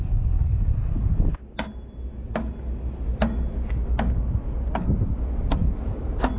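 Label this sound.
footsteps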